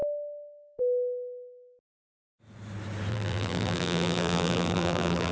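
A two-note descending chime, each note ringing out for about a second. Then, a little over half a second later, the Airbus A400M's four turboprop engines fade in and swell as the aircraft passes low overhead on approach.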